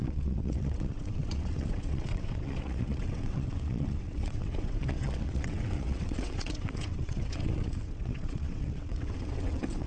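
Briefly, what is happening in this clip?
Wind buffeting a GoPro Hero 5 Session's microphone as a Kona Process 153 mountain bike rides down a stony trail, with tyres crunching over loose stones and frequent small rattles and clicks from the bike.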